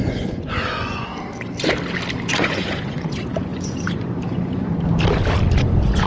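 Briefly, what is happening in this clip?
Handling noise aboard a kayak during a fight with a hooked fish: scattered sharp knocks.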